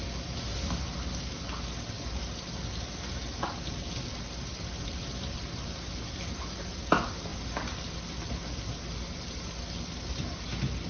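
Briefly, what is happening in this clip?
Kitchen tap running steadily into the sink while dishes are washed by hand.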